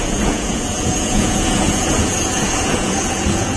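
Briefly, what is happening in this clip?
Passenger train at the station platform running steadily: a continuous rumble with a faint high whine.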